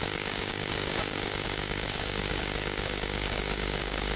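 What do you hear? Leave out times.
Steady electrical buzzing hum, the recording setup's background noise, with a few faint clicks.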